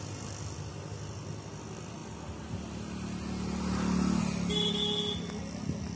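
Road traffic passing close by. One vehicle goes past, loudest about four seconds in, and gives a short horn toot near the peak of its pass.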